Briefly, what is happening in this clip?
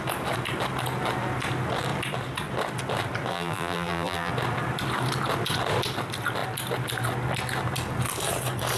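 Raw whole cucumber being bitten and chewed close to the microphone.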